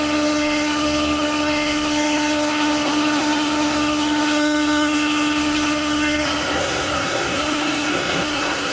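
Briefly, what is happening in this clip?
Hydraulic baler's electric motor and pump running with a steady hum.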